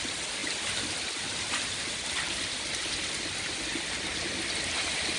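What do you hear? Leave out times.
Heavy tropical-storm rain pouring steadily onto a flooded yard, splashing into standing water and soaked grass.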